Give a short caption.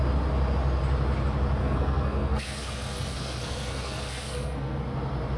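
Freightliner Class 70 locomotive's 16-cylinder GE PowerHaul diesel engine running loudly with a steady low drone.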